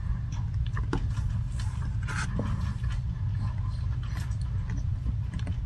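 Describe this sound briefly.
Chewing on a mouthful of powdery starch mix: scattered soft crunches and small clicks.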